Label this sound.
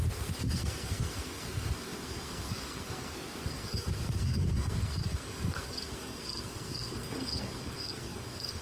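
cricket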